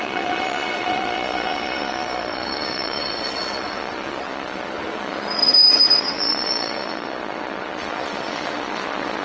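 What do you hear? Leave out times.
Electric multiple-unit commuter train of Seoul Metropolitan Subway Line 1 pulling into the station.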